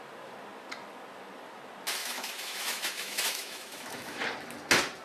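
Plastic bag wrapped around a bunch of green onions crinkling for about two seconds, then a single sharp thump about four and a half seconds in as the refrigerator door is pulled open.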